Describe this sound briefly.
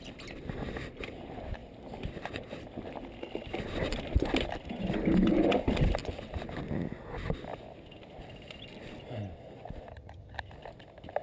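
Mountain bike riding over a dirt forest trail: tyre noise on the soil with knocks and rattles from the bike over bumps and roots.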